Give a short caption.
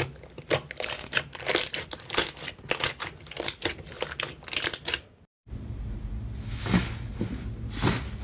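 Hands squeezing and kneading slime, popping and crackling.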